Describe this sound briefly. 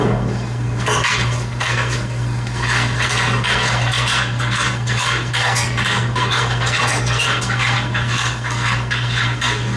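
Metal clinking, clattering and scraping from hands working the handle and controls of a 1968 Toro Snow Hound 20 snowblower, its engine not running, over a steady low hum.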